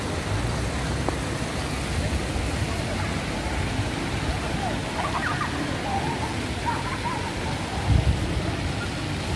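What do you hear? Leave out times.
Steady outdoor city ambience heard on a walk.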